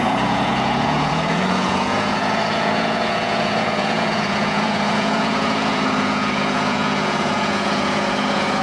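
Tatra 813 eight-wheeled truck's diesel engine revving up over about two seconds, then held at high revs under full load as the truck climbs a steep slope, pouring out black smoke.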